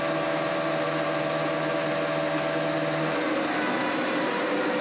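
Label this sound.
lathe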